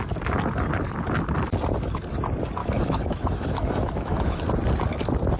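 A quick, uneven run of sharp knocks over a constant low rumble.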